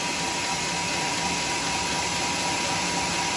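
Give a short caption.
Homemade band sawmill running, its new blade ripping lengthwise through a teak beam over a steady whine.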